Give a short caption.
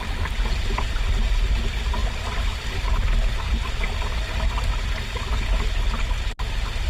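Mountain stream water rushing steadily, with a deep rumble underneath.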